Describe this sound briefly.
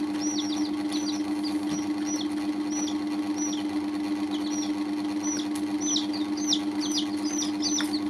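Baby chicks peeping: quick, high, falling peeps in dense runs, thinning out now and then, over a steady low hum.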